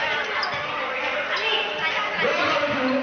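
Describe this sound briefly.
A basketball being dribbled on a hard court, with voices of players and spectators calling and chattering over it.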